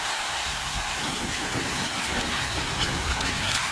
Canton Park, Baltimore, MD, USA - Leaf in the Wind
Recorded with a Zoom H4n.